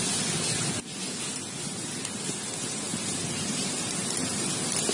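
Steady hiss with a few faint clicks.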